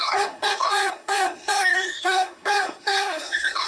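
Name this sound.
squeaky toy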